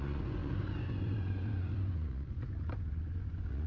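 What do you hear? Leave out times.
Can-Am ATV engine running under way, its note rising and falling with the throttle.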